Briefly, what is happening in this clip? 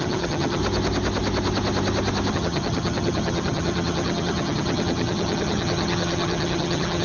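Robinson R44 helicopter running on the ground: its piston engine and two-blade main rotor make a loud, steady drone.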